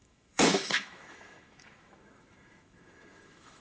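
A single shot from a Tikka .243 rifle at a fox: one sharp, very loud report, followed about a third of a second later by a second, fainter bang and a short fading tail.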